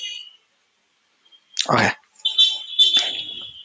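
A faint, steady high-pitched whine that drops out for about two seconds and then returns, with a single spoken "okay" in the gap.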